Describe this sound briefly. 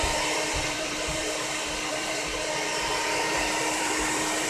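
NutriBullet blender running at full speed, chopping a thick mix that includes chunks of frozen pita bread and crackers. The motor runs steadily with a constant hum.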